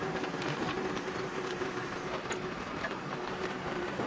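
Steady machinery hum under scattered metallic clinks and knocks from work on a truck being dismantled.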